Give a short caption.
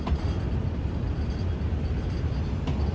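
Freight train of covered bogie box wagons rolling past close by, a steady low rumble of wheels on rail with scattered clicks and knocks from the wagons and rail joints.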